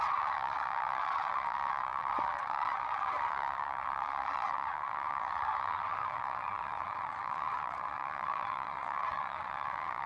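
A large flock of sandhill cranes calling as they fly in: a dense, unbroken chorus of many overlapping calls, easing slightly after the middle.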